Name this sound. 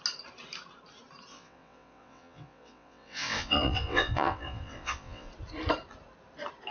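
tableware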